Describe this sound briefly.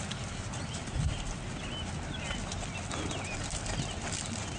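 Soft hoofbeats of a horse trotting on sand footing.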